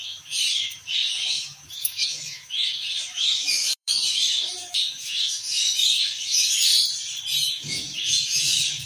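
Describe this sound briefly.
Small birds chirping and twittering continuously, a dense high chatter with a few sharper chirps standing out, over a faint low hum.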